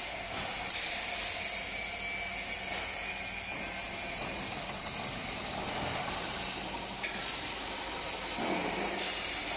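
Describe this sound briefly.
An automatic scaffolding-pipe drilling machine running: electric drill-head motors and drilling through a metal scaffolding pipe make a steady mechanical noise.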